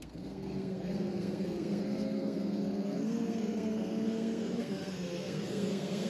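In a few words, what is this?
motocross bikes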